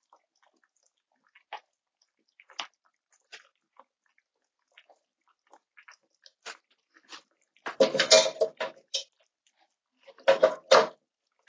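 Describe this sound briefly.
Creamy coconut-milk sauce with shrimp and penne simmering in a pan, giving scattered small pops and clicks.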